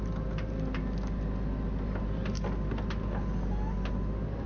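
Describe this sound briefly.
Hepco HLB95B backhoe loader's diesel engine running steadily under load while the backhoe arm wrenches a tree stump from the ground.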